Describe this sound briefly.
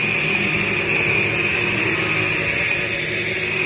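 Power tool running steadily as workers work on a sink, with a steady high-pitched whine.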